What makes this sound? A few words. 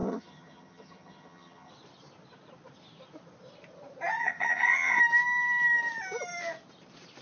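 animal call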